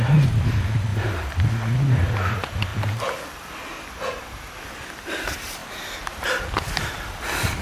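A hiker breathing hard while climbing a steep trail, with a low rumble on the microphone in the first three seconds and short scuffs and breaths after.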